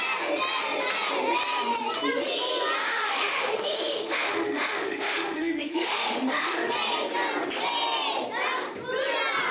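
A large group of schoolchildren shouting and calling out together, many high voices overlapping at a steady level.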